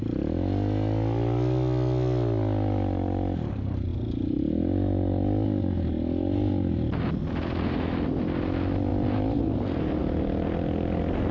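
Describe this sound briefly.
Dirt bike engine running while riding, its pitch rising and falling with the throttle and gear changes.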